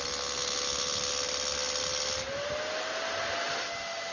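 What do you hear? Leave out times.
Brushless PC case fan overvolted far past its 12 V rating by an external ESC, spinning up.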